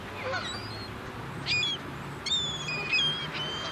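A mixed flock of gulls and Canada geese calling: several short, high-pitched calls and honks in quick succession, over a low steady hum.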